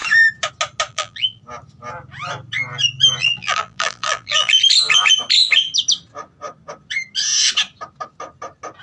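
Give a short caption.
A caged pair of Javan mynas (jalak kebo), male and female, calling loudly: harsh squawks and chatter with fast runs of clicking notes, breeding-condition calling.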